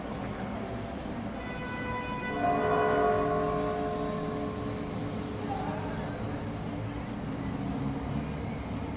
Recorded with a pair of DPA 4060s and a Marantz PMD661